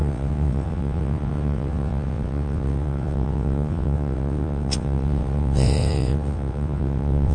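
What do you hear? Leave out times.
Steady low rumble.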